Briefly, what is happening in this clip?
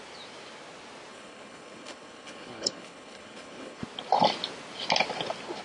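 Dry leaf litter crunching and rustling in short, irregular bursts as someone moves and handles gear on the woodland floor.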